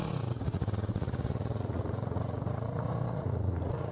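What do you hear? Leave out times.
Kawasaki cruiser motorcycle idling.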